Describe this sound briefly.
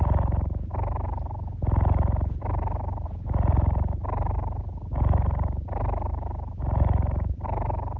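Domestic tabby cat purring close to the microphone, a steady rhythmic purr that swells and dips with each breath in and out.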